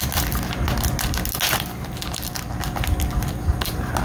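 Plastic shrink wrap on a disc case being picked at and pulled with the fingers: irregular crinkling and crackling, with one sharper crackle about one and a half seconds in.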